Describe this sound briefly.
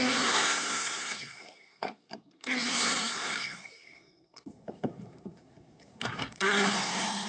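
Belt sander running with a steady whine as a pine block is pressed against the belt.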